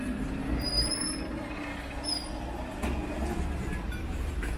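Busy street ambience: a steady low rumble, with two short high-pitched squeaks, the first about a second in and the second about a second and a half later.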